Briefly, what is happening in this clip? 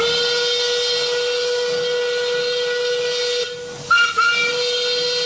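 Steam locomotive whistle blowing long blasts on one steady note.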